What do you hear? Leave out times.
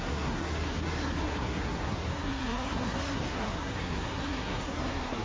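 Steady hiss of rain falling, mixed with city traffic.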